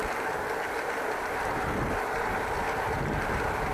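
Wind buffeting the microphone over the tyre and road noise of a bicycle in motion, with a short click right at the start.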